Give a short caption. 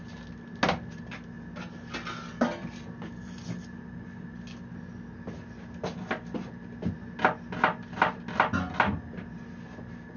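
Kitchen knife knocking on a plastic chopping board while onion is cut.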